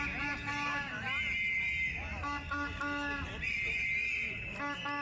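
Street protest crowd blowing shrill whistles and sounding a horn in a repeated short-short-long rhythm, over a din of crowd voices.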